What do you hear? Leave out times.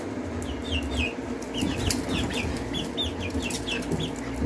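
Young chickens, almost eight weeks old, peeping and clucking while flapping their wings.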